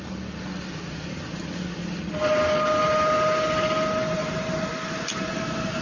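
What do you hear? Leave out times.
A motor runs in the background with a low steady drone.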